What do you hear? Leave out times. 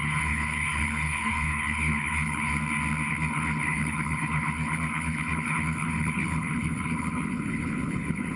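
Tricopter's electric motors and propellers buzzing steadily, picked up by a camera mounted on the craft.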